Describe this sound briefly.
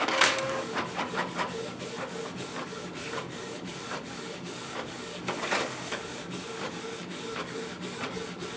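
Canon PIXMA TS3725 inkjet printer printing a test page.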